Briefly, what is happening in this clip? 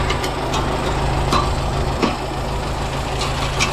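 MTZ-82 Belarus tractor's four-cylinder diesel engine running steadily, heard from inside the cab, with frequent clicks and rattles from the cab and implements.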